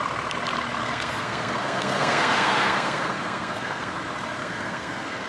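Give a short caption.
BMW M340i's turbocharged 3.0-litre straight-six idling steadily through an aftermarket Valvetronic Designs exhaust.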